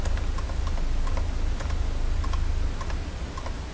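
Computer keyboard keys pressed lightly and irregularly, about a dozen faint clicks, over a steady low hum.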